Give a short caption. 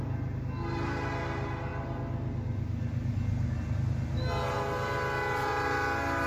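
Nathan P5 five-chime air horn on a GE ES44DC diesel locomotive blowing for a grade crossing as the train approaches and passes, over the heavy rumble of the diesel engines.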